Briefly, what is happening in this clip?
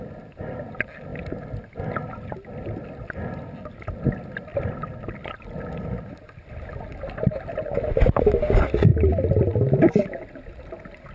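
Muffled underwater sound heard through a waterproof camera housing: water moving against it, with scattered knocks and clicks.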